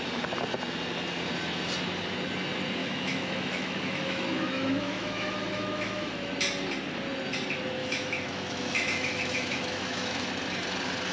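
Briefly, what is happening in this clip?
Skid-steer loader's engine running steadily as it carries a steel gate away, its pitch dipping and rising slightly.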